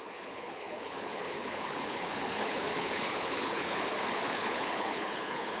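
Electric passenger train passing close by on the tracks: an even rushing noise of wheels and rails that swells as it approaches, peaks mid-way, and fades as it moves off.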